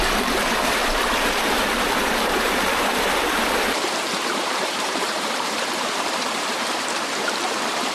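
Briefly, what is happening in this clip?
Small snowmelt stream running steadily.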